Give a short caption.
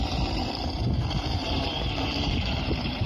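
Homemade RC boat's 1800Kv brushless motor and propeller running at speed.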